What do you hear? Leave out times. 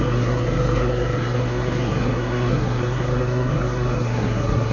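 John Deere X300R lawn tractor's engine running steadily as the tractor pushes snow with a front blade.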